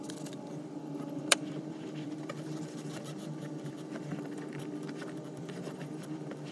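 Microfiber towel wiping down a car's rear seat: soft rubbing with many faint ticks and one sharp click about a second in, over a steady machine hum.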